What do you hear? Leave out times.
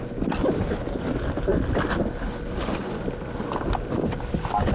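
Wind buffeting the microphone and water slapping against the hull of a small bass boat, with scattered knocks and a faint steady whine.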